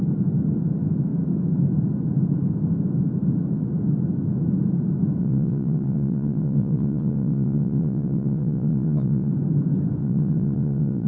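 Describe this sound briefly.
Steady cabin noise inside a Boeing 737-300 descending on approach: a low, even rumble of its CFM56 turbofan engines and the airflow past the fuselage.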